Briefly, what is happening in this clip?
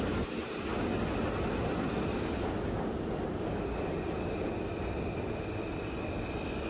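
R160 subway train pulling into the station and braking: steel wheels rumbling on the rails with high, steady squealing tones that shift in pitch.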